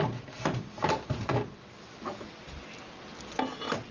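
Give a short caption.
Irregular wooden knocks and clunks as a loosened cedar bar top is shoved and worked free.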